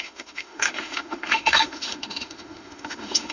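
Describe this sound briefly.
Handling sounds of paper being water-stretched over a square art panel on a table: a wide flat brush sweeping over the damp paper, and hands rubbing and pressing it down. Several sharp knocks and clicks come through as the panel and tools are moved about.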